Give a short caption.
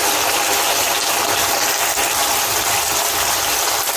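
Pork humba's thick soy-and-pineapple braising sauce bubbling in a pot on the stove, a steady bubbling and crackling hiss.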